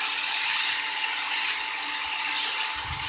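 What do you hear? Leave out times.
Chicken and broccoli sizzling in a hot pan while being stirred with a spatula: a steady frying hiss that swells and dips.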